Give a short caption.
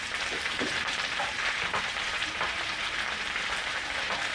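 Diced potatoes and onion sizzling in oil in a steel kadhai over a low gas flame, a steady hiss with scattered small crackles, as handfuls of chopped spinach are piled on top.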